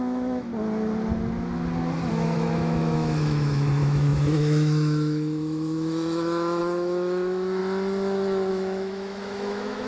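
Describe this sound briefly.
Sport motorcycle's inline-four engine running under way at fairly high revs.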